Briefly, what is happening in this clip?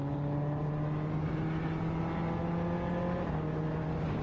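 Kawasaki Ninja ZX-4RR's 399 cc inline-four through an SC Project exhaust, pulling up through the gears. Its pitch climbs and drops at each upshift several times, with steady cruising stretches between.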